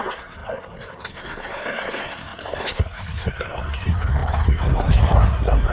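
Legs wading and splashing through shallow lake water, with small waves lapping, while strong wind buffets the microphone in a low rumble that grows louder about four seconds in.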